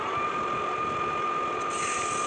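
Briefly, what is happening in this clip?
Metal lathe running with a steady mechanical whine.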